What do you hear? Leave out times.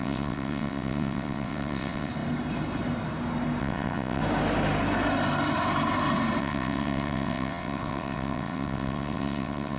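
Diesel engine of a Volvo EC250E crawler excavator running steadily while it works, with a few faint knocks.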